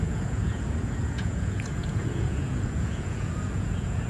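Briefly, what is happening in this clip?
Evening outdoor ambience: a steady high-pitched chorus of crickets and other insects over a low rumble, with faint scattered chirps.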